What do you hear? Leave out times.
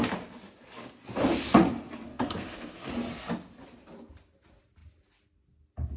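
Long white flat-pack cabinet side panel being picked up and handled: scraping and rubbing with several sharp knocks of the board.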